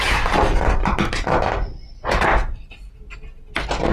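Hardcover picture book being handled and a page turned: paper rustling and a few sharp knocks, the loudest about two and a half seconds in.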